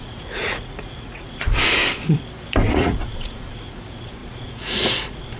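A man with a mouthful of food sniffing and snorting sharply through his nose in short bursts: a faint one, two loud ones about a second apart in the middle, and a last one near the end.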